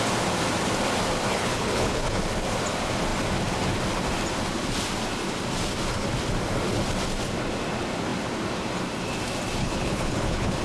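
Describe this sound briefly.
Hurricane-force wind blowing in a loud, steady rush that swells and eases a little, with gusts buffeting the microphone.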